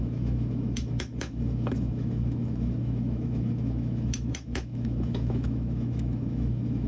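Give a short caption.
A peg awl driven into a leather boot sole to make holes for wood pegs.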